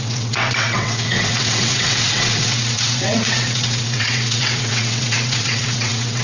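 Cherry tomatoes sizzling and crackling cut-side down in hot oil in a frying pan as they blister and give off their moisture, over a steady low hum.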